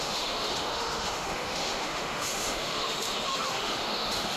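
Shallow river water flowing steadily over a riffle, with a few faint bird chirps.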